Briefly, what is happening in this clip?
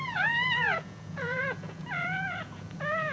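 Newborn Cairn Terrier puppies squealing.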